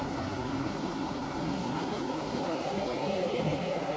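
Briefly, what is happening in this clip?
PKP Intercity EP09 electric locomotive hauling a train of passenger coaches past at close range.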